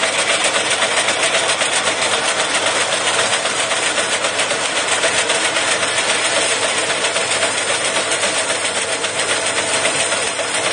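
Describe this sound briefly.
Bandsaw running while a hand-held steel lathe tool bit is pressed against its moving blade to slit it lengthwise, a loud, steady metal-on-metal grinding scrape.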